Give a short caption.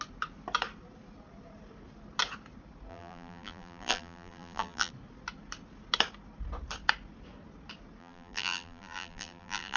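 Kitchen utensils clinking and knocking against dishes and pots in scattered sharp strikes.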